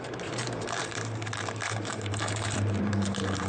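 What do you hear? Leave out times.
A trading-card pack's foil and plastic wrapper being torn open and crumpled by hand.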